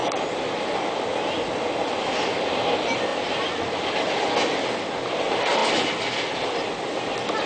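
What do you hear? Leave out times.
Double-stack container freight train rolling across a steel trestle viaduct: a steady rumble of wheels on rail.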